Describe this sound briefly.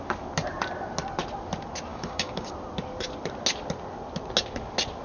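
A soccer ball juggled on the foot.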